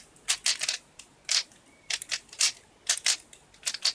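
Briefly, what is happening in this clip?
3x3 speedcube being turned by hand.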